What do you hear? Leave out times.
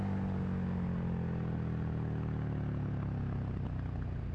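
Motorcycle engine under way, its pitch rising and falling repeatedly as the bike accelerates, shifts and backs off.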